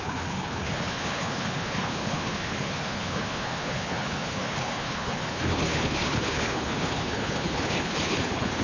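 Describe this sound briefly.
Steady rush of fast-flowing floodwater.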